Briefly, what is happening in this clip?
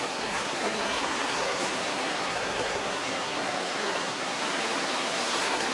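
Steady rush of wind and breaking surf, with a few brief louder surges of water.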